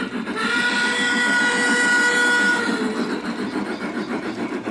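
Large-scale model narrow-gauge steam locomotive's whistle: a short toot at the start, then a steady chorded blast of about two seconds, over the rhythmic running sound of the passing locomotive.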